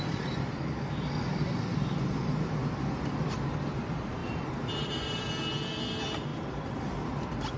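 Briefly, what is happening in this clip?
Steady hum of a car and slow city traffic heard inside the car's cabin.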